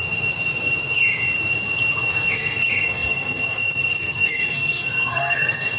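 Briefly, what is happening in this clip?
Steady high-pitched drone of insects, several unbroken whining tones together.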